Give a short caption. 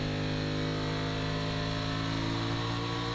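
Chevrolet stock car's V8 engine at racing speed, heard from inside the cockpit.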